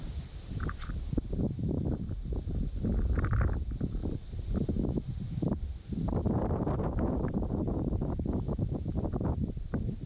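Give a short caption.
Wind buffeting the microphone in gusts.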